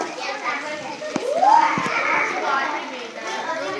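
A group of children talking and exclaiming over one another, with one child's voice rising sharply in pitch about one and a half seconds in, the loudest moment.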